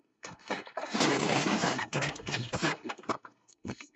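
Cardboard toy box and its packaging handled close to the microphone: loud scraping and rustling for about two seconds, with scattered knocks before and after.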